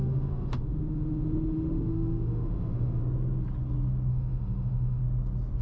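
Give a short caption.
Dodge Charger R/T's 5.7-litre Hemi V8 running through its modified exhaust while cruising, heard from inside the cabin as a steady drone.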